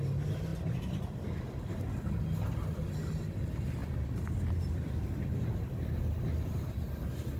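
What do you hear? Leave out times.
Freight train of tank cars rolling past close by: a steady low rumble of steel wheels on the rails.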